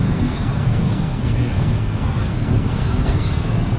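Steady low rumble of street traffic, with faint voices in the background.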